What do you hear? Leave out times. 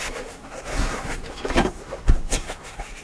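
A cloth wiping down the cabinet of a Bose Acoustimass bass module in repeated rubbing strokes, with a few dull knocks.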